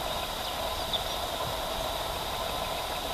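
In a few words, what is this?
outdoor ambience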